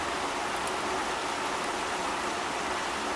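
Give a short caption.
Steady rain falling on a puddle, a continuous hiss with faint scattered drop ticks.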